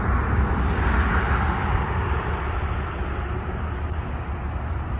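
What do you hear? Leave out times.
A passing vehicle.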